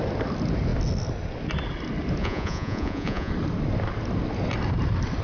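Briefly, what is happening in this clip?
Wind buffeting the microphone over small waves washing onto the sand, with a few sharp clicks and taps from handling the spinning rod and reel.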